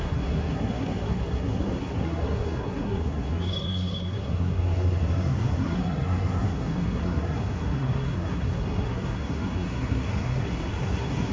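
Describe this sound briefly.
Steady city road traffic: cars and motorcycles running along a multi-lane boulevard, a continuous rumble with no pauses.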